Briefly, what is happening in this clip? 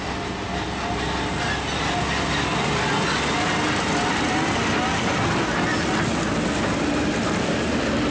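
Heavy diesel trucks driving past close by: a concrete mixer truck and a dump truck, their engines running with tyre and road noise.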